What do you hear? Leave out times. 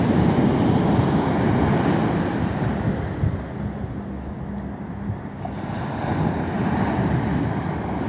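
Sea surf washing ashore with wind buffeting the microphone.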